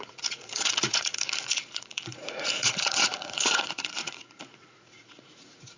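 Foil trading-card pack wrapper crinkling and being torn open by hand, a dense crackle with the loudest tearing around three seconds in, stopping about four seconds in.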